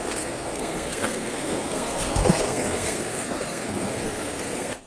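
Shallow, rocky mountain creek rushing steadily over stones, with a few faint knocks; it cuts off abruptly near the end.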